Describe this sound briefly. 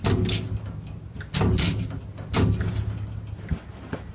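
A puppy's paws batting against a mirrored closet door, making a series of irregular knocks and rattles of the mirror panel.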